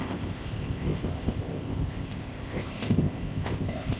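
Moving passenger train heard from alongside its coach: steady low rumble and wheel-on-rail running noise with air rush and occasional sharp clicks.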